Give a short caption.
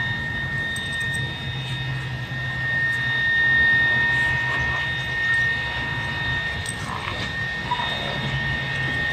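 A steady machine drone: a low hum under a constant high whine.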